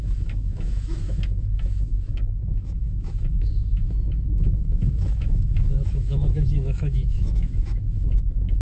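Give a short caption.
A car driving slowly on a rough dirt road, heard from inside the cabin: a steady low rumble of engine and tyres, with occasional light knocks and rattles.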